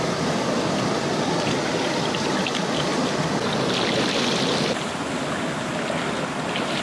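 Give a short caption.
Shallow rocky stream running steadily.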